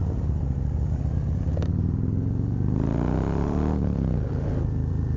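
Harley-Davidson Road Glide V-twin engine heard from the rider's seat while riding: it runs steadily, revs up for about a second and a half from roughly two seconds in, then the revs drop back and it carries on steadily.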